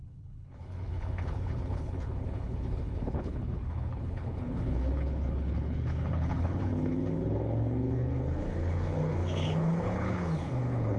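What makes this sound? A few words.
truck engine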